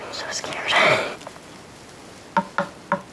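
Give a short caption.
A small glitter container tapped repeatedly at the neck of a plastic water bottle to shake glitter in.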